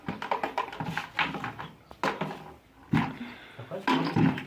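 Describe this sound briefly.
Plastic bottle caps and small PVC fittings being picked up and dropped against a plastic bucket.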